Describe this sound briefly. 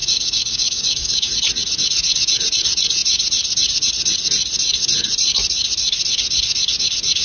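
Fine-grit sanding pad rubbed in quick back-and-forth strokes over a clear plastic diecast-model window unit, a faint scratchy rubbing. It is smoothing out scratches and haze to bring the plastic back to clear.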